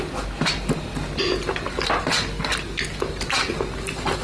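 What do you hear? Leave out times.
Close-up eating sounds of rice and curry eaten by hand: chewing with wet mouth clicks and smacks, and fingers gathering food from a steel plate.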